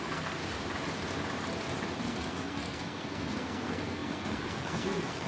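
HO-scale model train, a red ÖBB Railjet, running past on the layout track: a steady rolling noise of metal wheels on rail.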